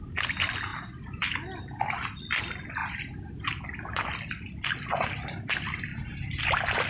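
Footsteps squelching and splashing through waterlogged paddy mud, irregular wet slaps about every half second to a second, over a steady low hum.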